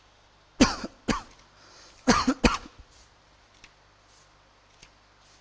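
A man coughing and clearing his throat in two short bouts, about half a second in and again about two seconds in, each of two quick bursts.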